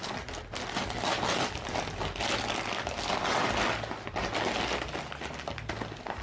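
Shiny Christmas wrapping paper crinkling and rustling in uneven bursts as a present is pulled open by hand.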